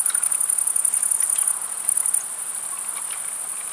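Crickets chirping in a steady, high-pitched, fast-pulsing chorus, with a few faint clicks. It cuts off suddenly at the very end.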